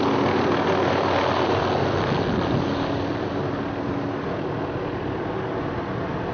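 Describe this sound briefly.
Hughes/MD 500 helicopter's turbine engine and main rotor running in flight as it comes in to land.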